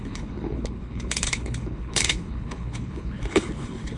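Utility knife cutting open a toy's cardboard packaging: a quick run of clicks a little over a second in, a short scrape just after two seconds, and one more click near the end.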